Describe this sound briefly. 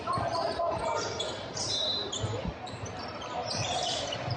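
Basketball bouncing on a hardwood gym floor during a game, with indistinct voices of players and spectators echoing in a large gym.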